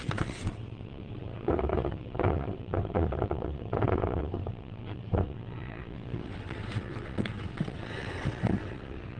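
Scattered knocks, rustles and clatter of food prep things being shifted onto a cutting board, heard through a phone lying face down, over a steady low hum.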